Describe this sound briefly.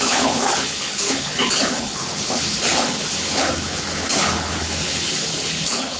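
Vegetables sizzling in a steel kadai, with metal tongs clicking and scraping against the pan as they are stir-fried.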